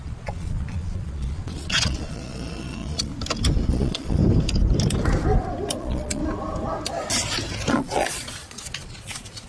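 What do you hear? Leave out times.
Scattered clicks and knocks from hands working around the open doors of a Volkswagen Touareg: the doors, rubber seals and trim being touched and moved, with low handling rumble in between.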